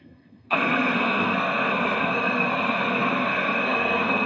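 Steady rushing noise of an electric fan running on high, with a faint steady hum in it, cutting in suddenly about a second in.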